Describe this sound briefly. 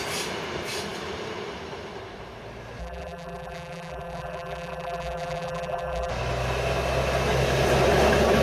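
Train of vintage passenger coaches rolling past close by, wheels clattering over rail joints.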